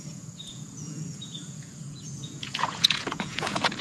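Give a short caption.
Insects drone steadily with short repeating chirps.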